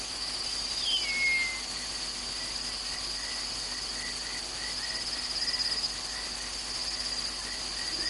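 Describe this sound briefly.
Night insect chorus.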